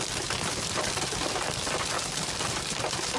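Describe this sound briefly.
Storm precipitation pelting a car in a dense, continuous patter of many small hits.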